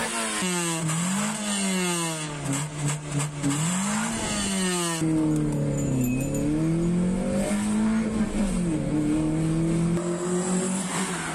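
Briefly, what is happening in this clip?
Nissan Sentra B13 four-cylinder engine revving repeatedly, its pitch rising and falling with each blip of the throttle, in several cut-together takes.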